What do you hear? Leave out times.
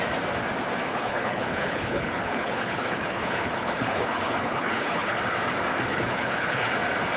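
A 1971 field recording of a train hauled by a JNR Class C62 steam locomotive, played from a vinyl record: the train running steadily, with the clickety-clack of wheels over rail joints.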